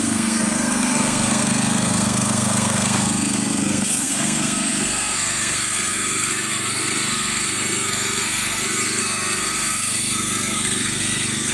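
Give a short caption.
Trailer-mounted pressure washer's engine and pump running steadily, pushing clean water through the downstream chemical injector to flush it out, with the water hissing out onto the pavement.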